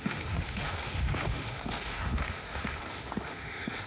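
Footsteps of a person walking on a concrete sidewalk, about two steps a second.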